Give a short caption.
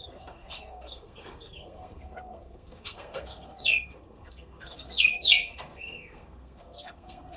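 California quail calling: about eight sharp, high calls that fall in pitch.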